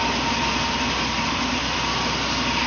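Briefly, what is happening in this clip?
Large vertical band sawmill running steadily with a high whine, its blade sawing through a log as it is pushed along the table.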